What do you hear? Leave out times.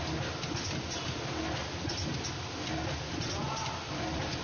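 Packaging machinery running: a steady mechanical clatter with frequent sharp clicks over a low rumble.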